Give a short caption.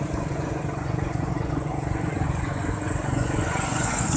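Motorcycle riding along a street, heard from a phone mounted in the rider's helmet: steady engine and wind noise, with a few short louder surges.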